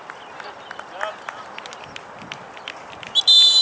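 Referee's whistle blown once near the end, a short shrill blast of about half a second. Before it there are distant shouts from the field.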